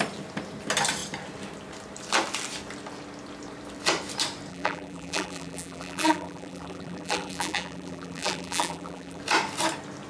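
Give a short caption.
Kitchen knife chopping fresh herbs on a board.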